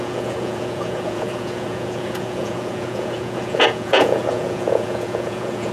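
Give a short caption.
Handheld fetal Doppler's speaker at full volume, held on a gravid boa constrictor, giving only steady static with a faint hum.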